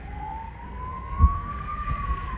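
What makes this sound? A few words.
siren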